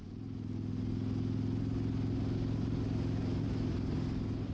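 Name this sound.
motorcycle engine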